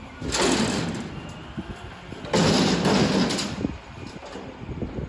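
Front-load garbage truck emptying a recycling bin raised over its cab: two loud rattling crashes, about half a second in and about two and a half seconds in, as the bin is tipped and its contents fall into the hopper. The truck's engine runs underneath.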